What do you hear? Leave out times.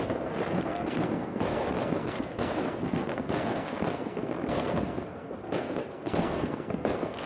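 Many aerial fireworks going off at once from all over a town.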